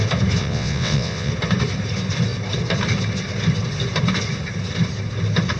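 Small square hay baler running as it picks up hay, its mounted engine running steadily under repeated sharp clanks and knocks from the baling mechanism.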